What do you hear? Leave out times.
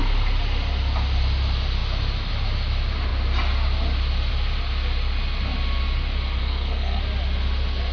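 Local passenger train running in at a station platform: a steady, loud low rumble with rail and wheel noise.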